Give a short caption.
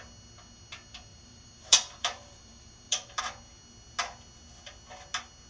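Small steel wrench clicking and clinking against the radial saw's rusty steel base as a tight, bound-up nut is worked loose: about ten sharp metallic clicks at irregular intervals.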